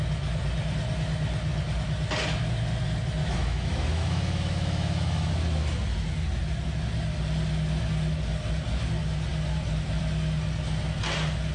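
Harley-Davidson Road Glide Ultra's Milwaukee-Eight V-twin idling with a loud, steady low pulse. Two short sharp sounds cut in, about two and a half seconds in and near the end.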